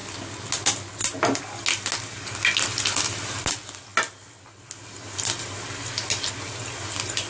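Cumin and mustard seeds, curry leaves, garlic and dried red chillies sizzling in hot oil in a non-stick pan, with irregular sharp crackles and pops: a tadka (baghar) frying. It goes quieter for about a second around the middle.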